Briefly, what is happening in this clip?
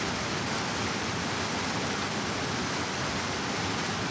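Fast mountain creek rushing and splashing over boulders in white-water cascades, a steady, loud, even roar of water.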